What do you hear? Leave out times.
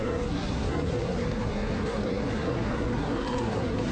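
Kawasaki Ninja ZX-10R's inline-four engine running at a steady cruise, heard from on the bike with heavy wind noise.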